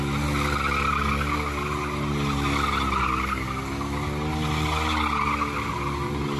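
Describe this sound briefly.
Motorcycle burnout: the engine is held at high revs while the rear tyre spins and squeals against the paving, and the pitch wavers as the throttle is worked.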